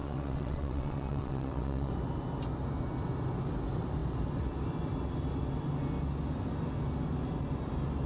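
Steady drone of a car driving along, heard from inside the cabin: engine and tyre noise on the road.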